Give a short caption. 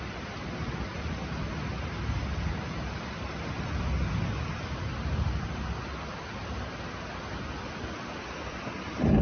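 Tropical thunderstorm: steady heavy rain with low thunder rumbling on and off.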